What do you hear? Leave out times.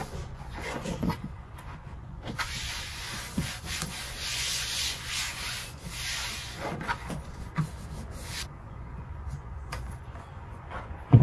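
A desk mat being unrolled and smoothed flat across a desk by hand: spells of rubbing and sliding, broken by scattered knocks and taps.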